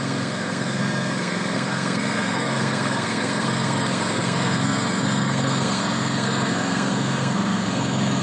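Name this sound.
lawn mower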